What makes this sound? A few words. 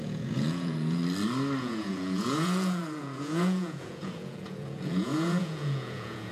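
UTV engine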